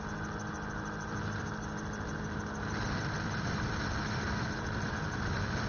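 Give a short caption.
Magni M16 autogyro's engine droning steadily in flight, heard from the open cockpit with wind rushing past; the wind noise swells and fades at times.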